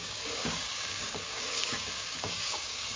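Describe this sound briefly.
Chopped tomatoes and fried onion with ginger-garlic paste sizzling in oil in a non-stick pan while a spatula stirs them, with scattered knocks and scrapes of the spatula against the pan.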